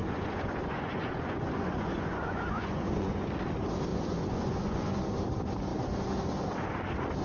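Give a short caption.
Small motorboat running at speed: a steady engine hum under heavy wind buffeting on the microphone and the rush of spray from the hull.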